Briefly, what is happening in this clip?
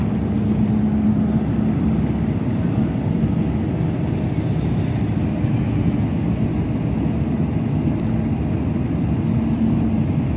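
An engine running steadily: a continuous low drone with a hum that wavers slightly in pitch and never stops.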